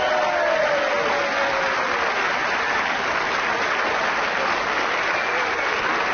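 Large studio audience applauding.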